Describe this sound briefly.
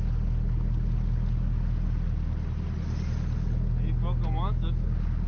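Fishing charter boat's engine running with a steady, even low hum.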